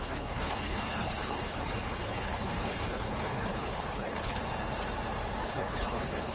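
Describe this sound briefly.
Steady engine and road noise heard from inside a moving car's cabin, a low drone with a few light ticks.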